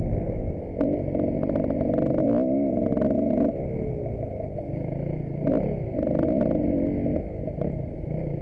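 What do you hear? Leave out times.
On-board enduro motorcycle engine, revving up and down over and over as the throttle is worked on a rough trail, with frequent sharp knocks and clatter from the bike over the rough ground.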